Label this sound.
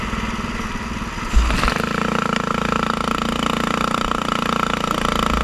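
kart engine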